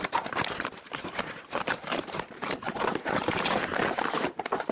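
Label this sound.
packaging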